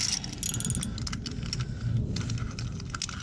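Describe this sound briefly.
Irregular metallic clinks and scraping from a cup-type oil filter wrench being fitted and turned on the cartridge oil filter housing, with low handling rumble beneath.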